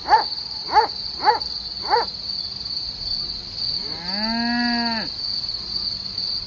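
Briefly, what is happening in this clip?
Steady, high chirring of crickets in a meadow, with scattered short bird chirps and a few other brief animal calls and a click over it.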